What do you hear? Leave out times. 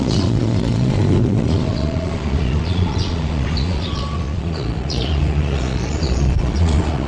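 Outdoor garden ambience: low wind rumble on the microphone with scattered faint bird chirps.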